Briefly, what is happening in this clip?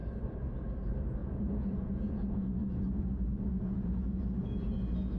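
Wuhan Metro Line 6 train running, heard from inside the carriage: a steady low rumble of the wheels on the track.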